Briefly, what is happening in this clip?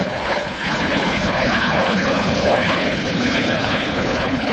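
Airbus A320-family twin-jet airliner at take-off thrust as it lifts off and climbs away.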